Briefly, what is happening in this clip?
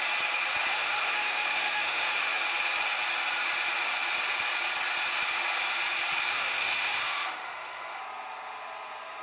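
A power tool's motor starts abruptly and runs steadily.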